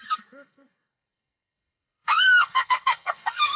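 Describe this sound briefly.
Spotted hyena giggling. A quieter run of short, broken pitched notes.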